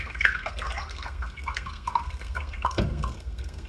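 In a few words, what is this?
pouring liquid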